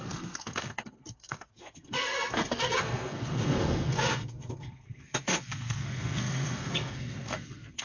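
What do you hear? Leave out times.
Metal parts of a Tata Super Ace starter motor clinking and knocking as it is dismantled by hand: solenoid, end housing and armature lifted apart and set on the bench.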